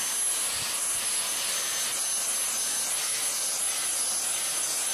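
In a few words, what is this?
vacuum cleaner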